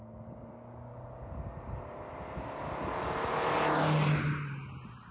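Mercedes-Benz W124 200D with its four-cylinder diesel engine driving past, growing louder as it approaches. It is loudest about three and a half seconds in, and its pitch drops as it goes by and fades away.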